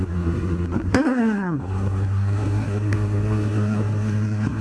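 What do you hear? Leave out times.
Honda CB600F Hornet's 600 cc inline-four engine running steadily at low road speed.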